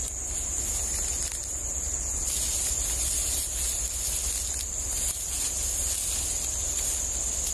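Rumbling, buffeting noise of wind on the microphone, with a steady high hiss running above it.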